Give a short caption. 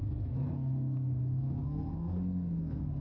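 BMW E36 318is four-cylinder engine heard from inside the cabin while driving.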